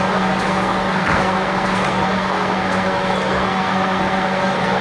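Steady machine hum with one short knock about a second in.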